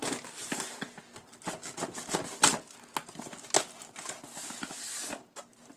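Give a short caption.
Packing tape on a cardboard box being slit with a folding pocket knife and peeled away by hand: a long run of irregular crinkling, scraping and tearing noises.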